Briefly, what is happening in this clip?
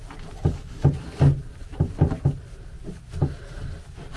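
A rag rubbing and wiping over a freshly painted heater box casing, with the box knocking on the workbench as it is handled.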